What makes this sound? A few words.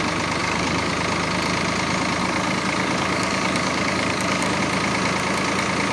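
tractor engine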